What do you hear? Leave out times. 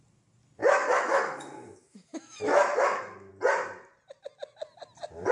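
German Shepherd barking in several separate bouts of loud, deep barks.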